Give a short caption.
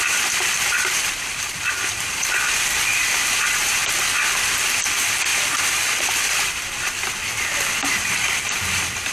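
Magpie pecking at a wire-mesh peanut feeder: many short, sharp, irregular clicks and taps of beak on metal mesh over a steady hiss.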